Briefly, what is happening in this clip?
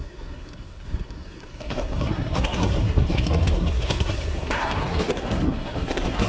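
Wind buffeting the microphone and mountain bike tyres rolling over a dirt trail.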